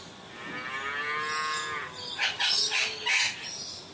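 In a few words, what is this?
animal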